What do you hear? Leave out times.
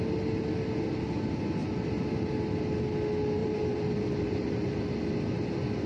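Jet airliner cabin noise on landing approach: the steady rush of the engines and airflow heard through the fuselage.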